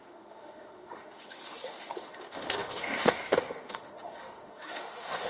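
Water splashing and dripping, with a few scattered knocks, as a caught pike is released from a landing net back into the water.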